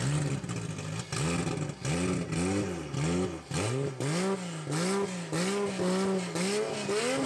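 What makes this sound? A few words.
car engine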